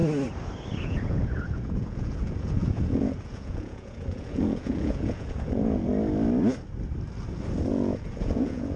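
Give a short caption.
KTM enduro motorcycle engine revving hard in repeated bursts, rising and falling with the throttle as the bike claws over loose rock.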